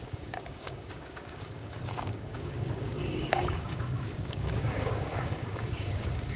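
Hands crumbling and squeezing sand-cement chunks in a plastic tub: gritty crunching with scattered small clicks of falling grit, over a low wind rumble on the microphone.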